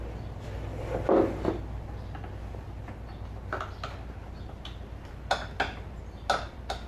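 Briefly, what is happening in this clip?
Hand work on a small motorbike: tools and metal parts knocked, clinked and shifted, with scraping and rustling.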